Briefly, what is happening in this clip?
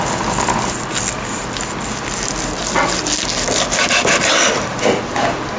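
A long kitchen knife sawing back and forth through cold boiled veal on a wooden cutting board. It comes in irregular bouts of scraping strokes, with a few sharp taps of the blade against the board.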